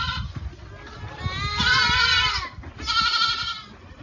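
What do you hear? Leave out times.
Goats bleating again and again, over a dozen wavering, quavering calls one after another, some overlapping.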